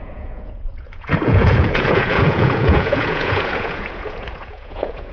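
A hooked pike thrashing at the surface: loud splashing with several heavy slaps begins about a second in, then dies away over the next couple of seconds.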